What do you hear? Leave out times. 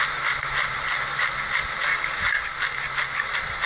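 Close-miked chewing of a mouthful of raw white sesame seeds: a dense, continuous run of tiny crunches and crackles.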